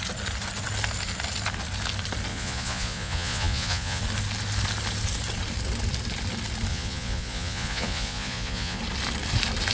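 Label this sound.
bicycle tyres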